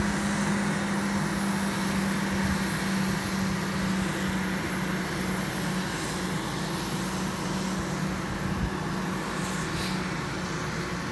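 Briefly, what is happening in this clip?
Claas self-propelled forage harvester running while chopping maize, a steady heavy engine drone.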